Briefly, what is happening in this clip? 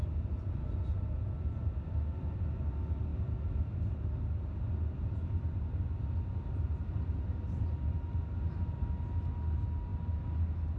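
Cabin noise inside the Shanghai Maglev train as it accelerates: a steady low rumble with a faint whine that slowly rises in pitch.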